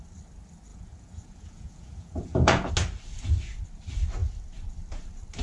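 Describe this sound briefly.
Pizza dough being mixed by hand in a large metal tub.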